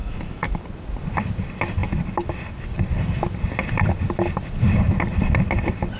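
Metal-tipped trekking poles clicking on rock and boots stepping on a rocky mountain trail during a climb: irregular sharp taps, the loudest about four seconds in, over the rustle of movement.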